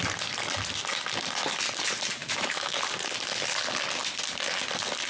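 Small blind-bag wrappers crinkling and crackling as they are handled and worked open, a dense run of irregular crackles.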